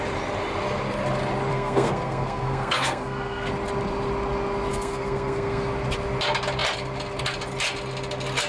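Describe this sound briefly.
Steady mechanical hum with two held tones.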